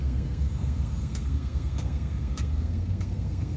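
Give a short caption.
Heavy diesel engine of earthmoving machinery running steadily with a deep rumble.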